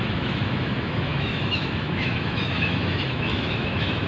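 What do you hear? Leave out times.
Steady low outdoor background noise.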